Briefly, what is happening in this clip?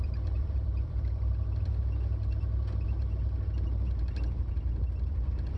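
Steady low rumble of a roofless Lincoln driving on a rough dirt road: engine, tyres and open-air wind noise together, unchanging throughout.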